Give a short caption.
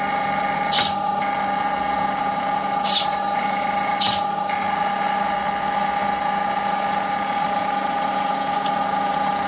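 Stepper motors of a home-built ping pong ball plotter giving a steady whine of several high tones while the ball turns under the felt pen.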